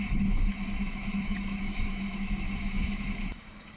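Low, steady background rumble with a faint steady hum, cutting off suddenly about three and a half seconds in.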